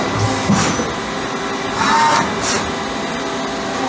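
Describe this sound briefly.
Takisawa EX-110 CNC lathe running a cutting cycle on brass.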